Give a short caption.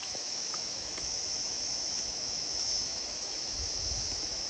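Insects chirring in a steady, unbroken high-pitched chorus.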